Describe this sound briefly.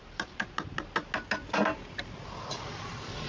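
Hammer tapping a plastic cooling fan onto the rear shaft of a 5.5 kW electric motor.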